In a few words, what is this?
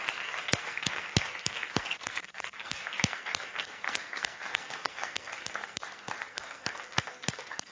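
applause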